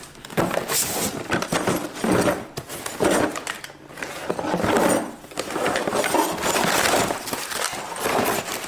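Bubble wrap and cardboard packaging rustling, crinkling and scraping in irregular bursts as it is handled.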